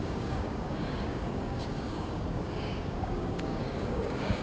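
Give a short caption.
Steady shopping-mall background noise: a low rumble with faint distant voices.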